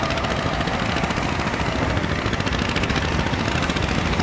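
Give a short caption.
Steady, rattling engine noise of motor boats on a river.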